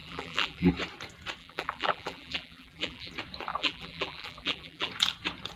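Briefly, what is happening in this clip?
A person chewing food close to the microphone: wet mouth sounds broken by many small, irregular clicks.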